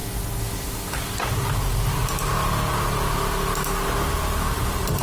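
Computer mouse clicking sharply about four times, some as quick double clicks, over a steady low hum of room noise.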